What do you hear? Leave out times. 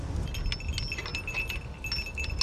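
Metallic jingling and clinking of draft-horse harness and trace chains, repeated high ringing notes with occasional low thuds of movement.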